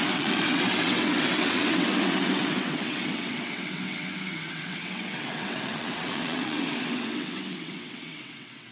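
Rear-loader garbage truck's engine running and revving up twice as it pulls away, fading steadily over the last few seconds as it moves off.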